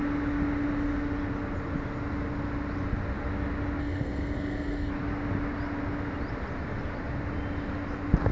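Steady low background rumble with a constant low hum that stops about six and a half seconds in, then a few loud knocks and clicks near the end.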